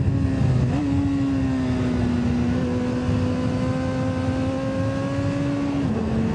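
BMW S1000RR inline-four engine running hard at high revs over a steady rush of wind and road noise. The pitch jumps briefly at the start and again about a second in, then holds nearly level, climbing slightly, and steps down a little near the end.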